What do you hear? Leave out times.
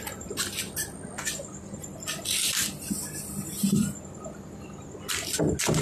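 Scattered light clicks and taps of hands handling a car door's window trim and glass.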